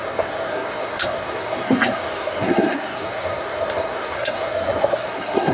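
Dell PowerEdge 2950 server's fans running with a steady hum and a faint steady tone, broken by a handful of short clicks and knocks as hard-drive caddies are pushed into its bays, the sharpest about a second in.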